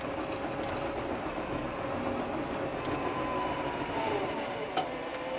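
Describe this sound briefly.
Cat crawler dozer heard from inside its cab, working dirt with the engine and hydraulics running steadily under a wavering whine.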